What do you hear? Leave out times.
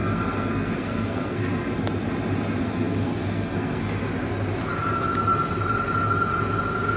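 Steady low drone of a fishing trawler's engine.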